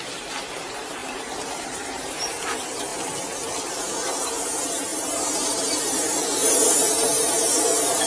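Pressurised water hissing as it sprays in a fine mist from around the loosened valve fittings of stainless-steel drinking-fountain faucets, with water also running from the spout. The hiss grows steadily louder and cuts off suddenly near the end.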